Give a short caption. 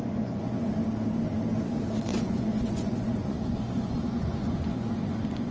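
Domestic cat purring steadily, close to the microphone.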